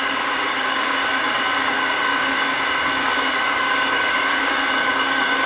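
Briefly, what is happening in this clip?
Drill press motor running steadily while the bit drills a hole into a cast iron casting, a machine hum with a high whine.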